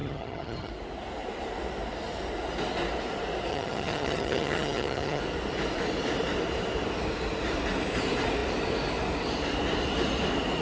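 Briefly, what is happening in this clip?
New York City subway train running through an underground station: a steady deep rumble.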